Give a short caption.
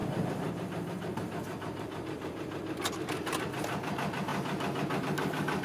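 Narrowboat engine running steadily under way, with a fast, even beat.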